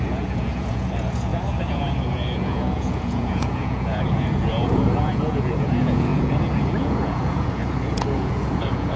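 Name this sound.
airplane engine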